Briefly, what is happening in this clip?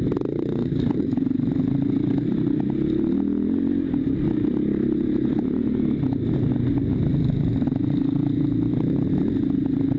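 Enduro dirt bike's engine, an orange KTM, running hard on a rough trail, its revs rising and falling over and over as the throttle is worked.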